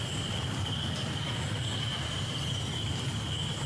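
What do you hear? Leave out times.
Insects in the surrounding forest chirring in a steady, high, unbroken drone, with a low rumble beneath.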